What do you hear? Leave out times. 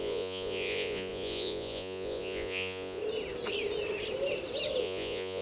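Small songbirds chirping and twittering, many short high calls overlapping throughout, faint, over a quiet low hum.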